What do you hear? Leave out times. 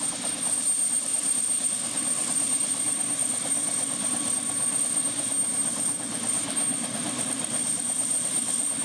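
Bell LongRanger helicopter running on the ground.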